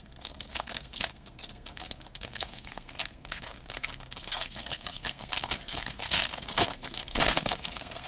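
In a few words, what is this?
foil wrapper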